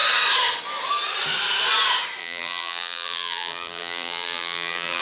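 Pigs squealing in three harsh squeals of about a second each, with short breaks between them, while crowding at a feed trough.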